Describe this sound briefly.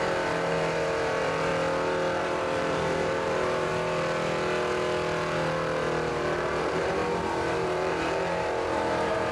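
Oliver farm tractor's engine running hard under full load as it drags a weight-transfer pulling sled: a loud, steady drone.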